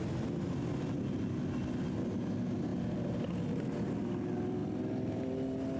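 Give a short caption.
Loud, steady engine noise of a long column of motorcycles riding past.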